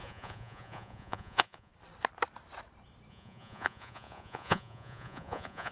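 Plastic blister pack of a Hot Wheels die-cast car crackling and snapping as it is peeled away from its card, the card backing tearing. Irregular sharp cracks, loudest about one and a half and four and a half seconds in, over a low steady hum.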